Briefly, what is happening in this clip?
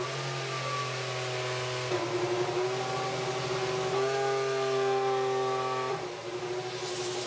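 Mercedes AMG W07 Hybrid Formula 1 car's 1.6-litre turbocharged V6 running at a steady idle on the stand.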